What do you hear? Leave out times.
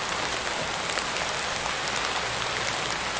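Steady rain falling, an even hiss with many small scattered drop ticks.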